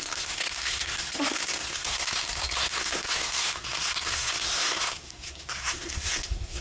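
Plastic film wrapper of a frozen pizza crinkling and rustling as it is pulled off by hand, with some tearing; the crinkling thins out about five seconds in.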